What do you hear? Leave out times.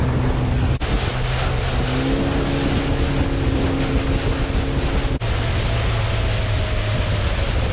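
Honda 100 hp four-stroke outboard running a small aluminium fishing boat at speed, with wind and water rushing past the hull.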